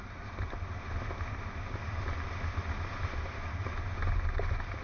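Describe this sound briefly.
Wind noise on a helmet-mounted camera's microphone over the rumble and rattle of a mountain bike riding fast down a rough dirt trail, with scattered knocks from bumps.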